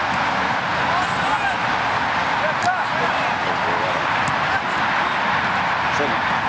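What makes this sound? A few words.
soccer match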